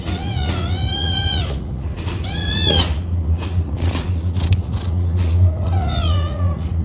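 Kitten meowing: a long call at the start, a short one about two seconds in, and another near the end, each rising and then falling in pitch.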